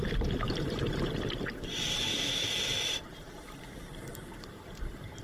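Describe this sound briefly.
Scuba diver breathing through a regulator underwater.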